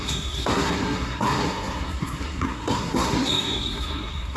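Tennis rally on an indoor hard court: about seven sharp knocks of racket strings hitting the ball and the ball bouncing on the court, each echoing in the large hall.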